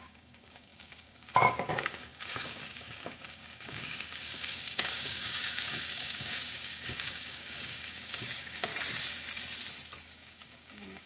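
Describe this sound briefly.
Pork chicharrón frying in its rendered fat in a metal pot, sizzling as chopped onion, green pepper and tomato are tipped in and stirred with a wooden spoon.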